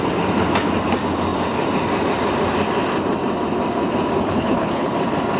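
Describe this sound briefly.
Track-maintenance rail vehicle hauling two ballast hopper wagons past: engine drone and wheels clacking on the rails.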